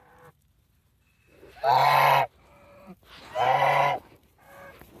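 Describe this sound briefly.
African geese honking loudly and repeatedly.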